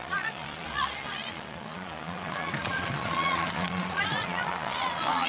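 Ground ambience of a rugby league match: a steady crowd hum with scattered short calls and shouts from players on the field.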